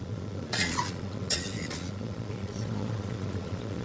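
A metal spoon stirring and scraping through chunks of radish, small dried anchovies and chili flakes in a nonstick pan, with two scraping strokes about one and two seconds in, over a steady low noise.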